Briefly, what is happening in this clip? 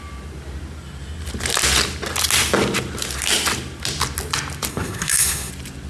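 Slime being stretched and squished by hand, giving sticky crackling and popping clicks.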